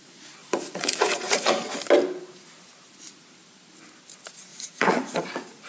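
Handling noise: two bursts of clicking, knocking and rubbing, the first about half a second in and the second about four and a half seconds in.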